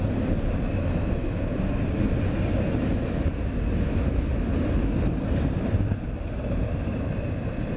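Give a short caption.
CSX freight train's cars rolling past: a steady rumble of steel wheels on the rails, with short high wheel squeals a few times.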